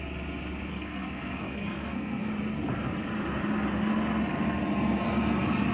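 1/10 scale RC trucks driving over gravel: a steady motor and drivetrain whine over the crunch of tyres on loose stones, growing louder toward the end as a truck comes close.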